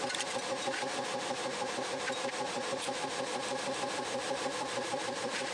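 TIG welding arc on steel tubing, a steady raspy buzz with a fast, even pulsing.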